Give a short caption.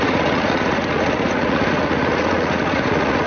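Miniature railway locomotive's small engine running steadily as the train travels along the track.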